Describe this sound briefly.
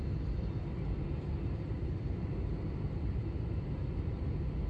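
Cabin noise of an airliner descending to land: jet engines and rushing air make a steady low rumble, with faint steady whining tones over it.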